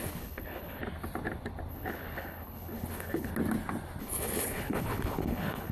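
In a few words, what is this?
ignition key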